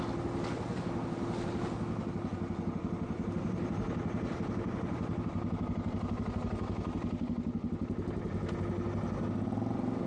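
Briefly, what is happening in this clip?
A 4WD ute's engine running steadily as it drives along a dirt track, heard from a camera mounted outside the vehicle.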